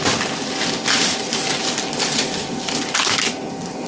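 Product packaging being handled on a table: a faint rustle about a second in, then a louder crinkle lasting about half a second near the end.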